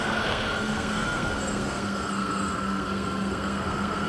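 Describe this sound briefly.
Dynam Skybus DC-3 radio-controlled model airplane in flight, its twin electric motors and propellers giving a steady whine over a constant rush of air.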